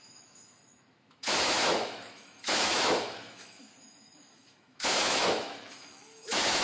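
M249 SAW light machine gun firing fully automatic in four bursts: three short ones, then a longer sustained burst near the end. Each burst rings on briefly in the enclosed indoor range.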